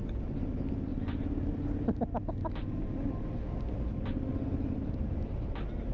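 2017 Triumph Street Scrambler's 900 cc parallel-twin engine running at a steady cruise, with wind rumbling on the microphone.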